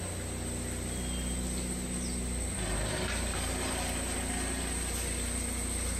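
Car engine running at low revs as the car pulls away slowly from a stop, with a steady low hum.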